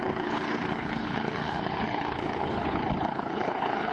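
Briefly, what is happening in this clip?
Bölkow Bo 105 helicopter flying a display pass, its rotor beating rhythmically over the steady turbine noise.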